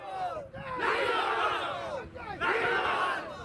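A crowd of men shouting a protest slogan together, fists raised. Two loud chanted lines of about a second each come after a shorter, thinner call near the start.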